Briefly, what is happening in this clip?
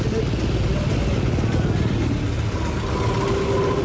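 Street traffic with vehicle engines idling close by, a low steady rumble.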